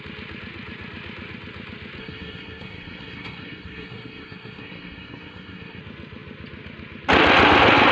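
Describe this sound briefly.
Single-cylinder diesel engine of a two-wheel walking tractor running steadily, heard from a distance.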